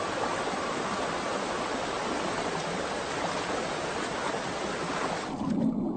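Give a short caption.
Rushing stream water, a steady even hiss.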